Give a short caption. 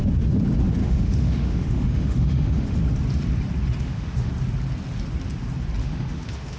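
Steady rain during a thunderstorm, with a deep roll of thunder.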